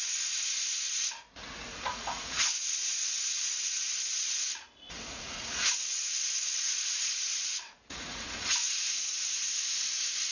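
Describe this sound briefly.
Unique-brand aluminium pressure cooker whistling.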